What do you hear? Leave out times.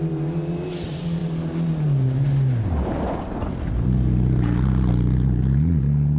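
Two rally cars pass at speed on a gravel stage, one after the other. Each engine note climbs as the car approaches, drops sharply as it goes by, and climbs again as it revs away and fades.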